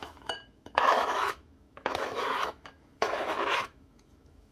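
Knife blade scraping diced cucumber across a plastic cutting board into a glass bowl: three scrapes about a second apart.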